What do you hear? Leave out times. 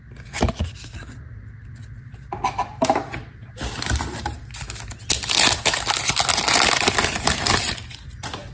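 Wax-paper wrapper of a 1987 Donruss baseball card pack being torn open and crinkled by hand.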